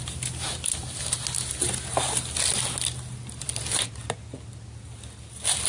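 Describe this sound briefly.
Hand-work noise at a hot tub blower motor: scrapes and clicks as the hose clamp holding the motor's wiring is tightened.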